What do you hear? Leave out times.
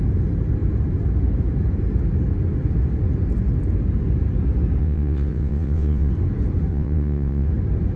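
Steady low rumble of engines and rushing air heard inside an Airbus A321neo cabin on final approach, flaps extended.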